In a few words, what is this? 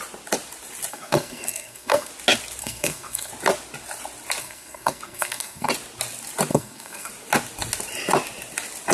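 slime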